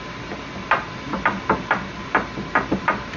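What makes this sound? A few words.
pie dish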